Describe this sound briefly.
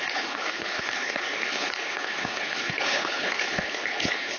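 Audience applauding in a hall.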